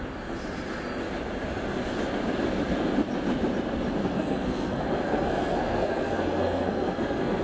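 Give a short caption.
HO-scale model freight train rolling on its track, a steady rumble with wheel clicks.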